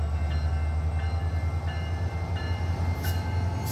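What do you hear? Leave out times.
A SunRail commuter train led by an MPI MP32PH-Q diesel locomotive, running with a steady low diesel rumble and a few sharp clicks.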